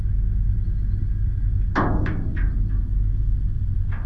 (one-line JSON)
{"title": "Utena, Lithuania, loops of rusty wire", "date": "2018-09-20 18:50:00", "description": "debris. some loops of rusty wire. contact mics.", "latitude": "55.52", "longitude": "25.58", "altitude": "98", "timezone": "Europe/Vilnius"}